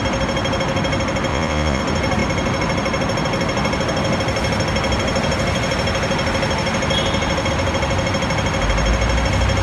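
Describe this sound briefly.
Hong Kong pedestrian crossing signal ticking rapidly and without a break during the green-man phase, the audible cue that it is safe to cross.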